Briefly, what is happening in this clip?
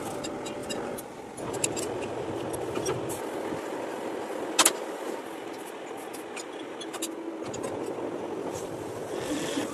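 Factory machinery.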